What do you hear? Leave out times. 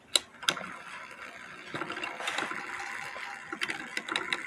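Brass strike train of a Waterbury ship's bell clock movement running in three short bursts of rapid clicking, with single clicks between, as the rack is worked by hand. The lift and rack springs are broken and missing, so the strike is not working well.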